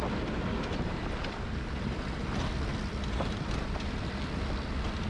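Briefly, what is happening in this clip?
A 4x4 vehicle driving, its engine and tyres making a steady low rumble, with wind buffeting the microphone and a few faint knocks.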